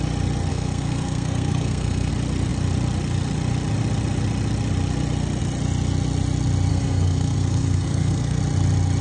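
Brand-new replacement engine in a Hyundai Veloster N idling steadily under the open hood on its first run after installation.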